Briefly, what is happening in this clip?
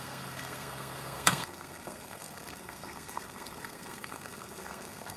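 Spicy beef hot-pot broth boiling hard in a wide pot: a steady bubbling hiss.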